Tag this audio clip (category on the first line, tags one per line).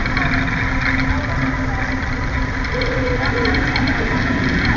Soundscapes > Nature
weather-data
natural-soundscape
modified-soundscape
raspberry-pi
phenological-recording
Dendrophone
field-recording
alice-holt-forest
artistic-intervention
data-to-sound
soundscape
nature
sound-installation